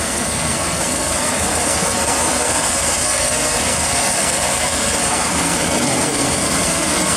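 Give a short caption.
Subaru Impreza WRX (GDA) turbocharged EJ205 flat-four, fitted with a Kakimoto muffler and an HKS air filter, idling steadily.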